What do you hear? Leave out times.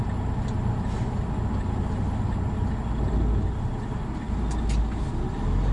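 Semi-truck's engine and road noise heard inside the cab while driving, a steady low drone that swells and eases several times.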